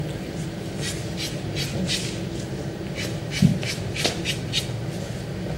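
Billiard chalk scraped on a cue tip in a run of short, quick strokes from about half a second in until about four and a half seconds in, with a soft low knock midway.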